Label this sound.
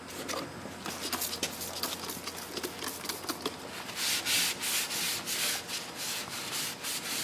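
rag rubbing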